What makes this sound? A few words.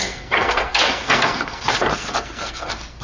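paper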